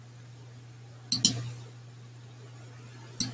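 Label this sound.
computer mouse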